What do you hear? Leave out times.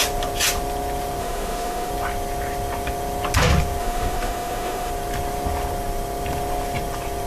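Paper masking tape being unrolled, torn and pressed on by hand.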